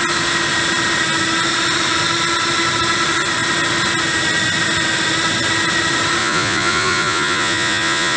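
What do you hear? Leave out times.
Skystars Angela145 cinewhoop's brushless motors and ducted propellers whining steadily in flight, close on the onboard camera's microphone.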